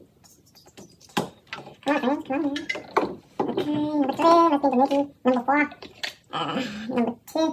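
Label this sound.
voice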